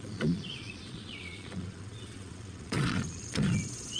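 Two dull knocks about half a second apart, typical of a white PVC cap being pressed and tapped down onto the end of a PVC pipe light by hand, with birds chirping.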